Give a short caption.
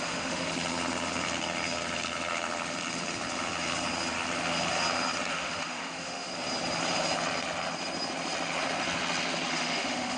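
Bell light helicopter with a two-bladed main rotor, its turbine and rotor running steadily in hover and flight.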